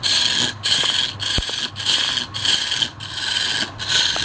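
Turning chisel cutting into a large wooden blank spinning on a lathe: a rough scraping hiss in repeated strokes, a little under two a second, with short gaps between.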